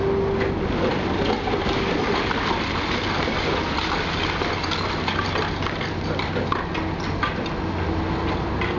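Demolition excavator with a hydraulic crusher attachment running steadily at work, its engine hum under repeated cracks and clatter of concrete and brick being broken and falling, the knocks coming thicker near the end.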